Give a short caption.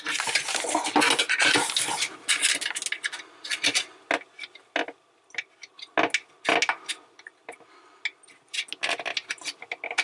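Irregular clicks, taps and short scrapes of a screwdriver and gloved hands working a rubber sump seal down into place around the plastic sump in a dishwasher's stainless-steel base.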